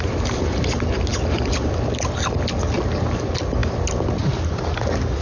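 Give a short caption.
Crunching and chewing of icy, juice-soaked snow from a snow cone, heard as scattered short crunches over a low steady rumble.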